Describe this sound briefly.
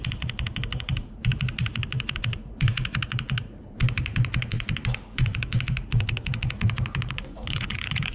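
Spark 67 65% mechanical keyboard with Marshmallow switches and Cherry-profile keycaps being typed on for a sound test.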